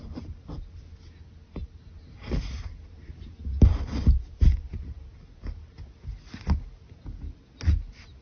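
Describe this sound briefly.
Hand cross-stitching.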